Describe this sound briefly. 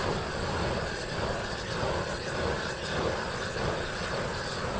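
Hose-fed propane torch burning steadily as its flame heat-shrinks a bitumen-lined Postsaver sleeve onto a round wooden fence post.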